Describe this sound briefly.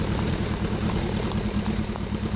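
1960 Cooper T53 Lowline single-seater's engine running at low revs as the car rolls slowly.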